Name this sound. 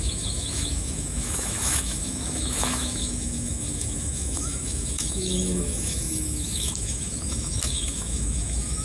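insects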